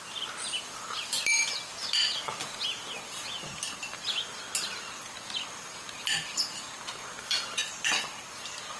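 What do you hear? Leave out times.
Cutlery and dishes clinking at a dinner table: scattered light clicks of forks against plates.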